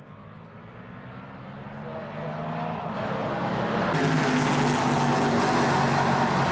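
Several Formula 5000 racing cars' 5-litre V8 engines accelerating, with overlapping notes climbing in pitch. The sound grows steadily louder as the field comes closer.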